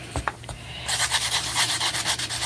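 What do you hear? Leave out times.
A metal nail file rasping back and forth in quick, even strokes across the cut face of a polystyrene (styrofoam) ball, levelling the lopsided cut.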